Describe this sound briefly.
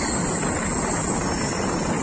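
Moving passenger train heard from an open coach door: loud steady rush of wind and rolling wheels on the rails.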